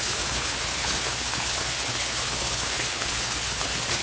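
Steady hiss with a low, even hum underneath: the background noise of an old film's soundtrack between lines of narration.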